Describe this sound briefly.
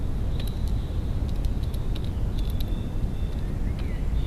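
Wood pigeon pecking mixed seed from a plastic feeder tray: scattered, irregular sharp clicks of its beak, faint over a steady low background noise. Distant birdsong sounds faintly now and then.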